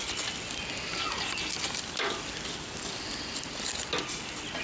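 Onions sizzling faintly on hot charcoal briquettes, with two sharp knocks, about two and four seconds in, as they are turned with knife blades.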